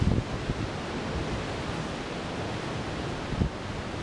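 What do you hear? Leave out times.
Wind buffeting a phone's microphone.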